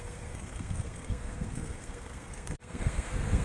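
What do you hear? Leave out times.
Wind buffeting a phone microphone over outdoor street ambience, with a faint steady hum underneath.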